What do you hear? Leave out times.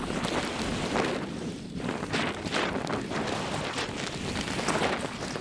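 Wind rushing and buffeting over a GoPro's microphone while skiing fast downhill through deep powder, a loud, uneven rushing noise that surges in gusts.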